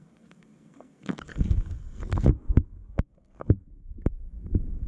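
Water splashing and gurgling around a submerged action camera as a perch is eased back under the lake surface. About a second in, low rumbling and sloshing starts, with sharp underwater clicks and knocks after it.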